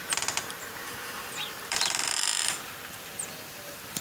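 A short, faint rattle of rapid clicks near the start, then a louder rattling run of fast, evenly spaced clicks lasting under a second, about halfway through.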